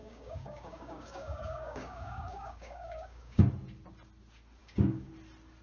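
Chicken vocalising: a soft, wavering trilling call lasting about three seconds, then two loud, short, low clucks about a second and a half apart.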